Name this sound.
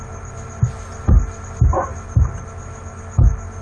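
mouse click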